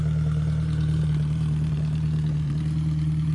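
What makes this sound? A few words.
car engine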